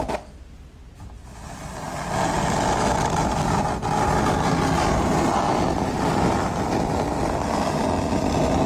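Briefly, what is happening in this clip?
Fingernails scraping across a chalkboard in long grating strokes.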